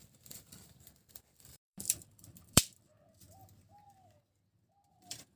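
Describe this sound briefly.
Dry twigs and straw rustling and crackling as they are pushed into a clay wood-fired stove and catch fire.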